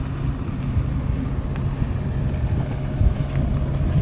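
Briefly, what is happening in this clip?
Wind buffeting the microphone, with a motorboat's engine running steadily across the water as the boat passes.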